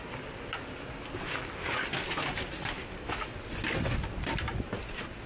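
Footsteps crunching on coarse beach gravel, irregular, starting about half a second in and thickest in the middle, over a steady background hiss.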